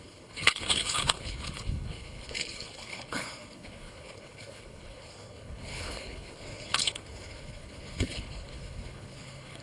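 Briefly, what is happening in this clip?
A climber's hands and shoes scuffing and scraping on rock.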